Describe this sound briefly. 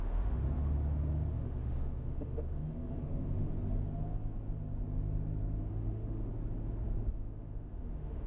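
Jeep Grand Cherokee heard from inside the cabin while driving.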